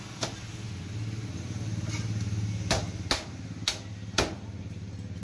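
A knife chopping into a large parrotfish on a wooden log block. There are five sharp chops: one about half a second in, then four in quick succession past the middle. Under the chops a low engine hum swells and fades in the middle.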